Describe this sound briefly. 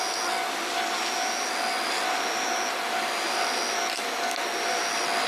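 Japanese level crossing warning alarm sounding with a steady ringing tone as a JR Shikoku 1500/1200 series diesel railcar approaches.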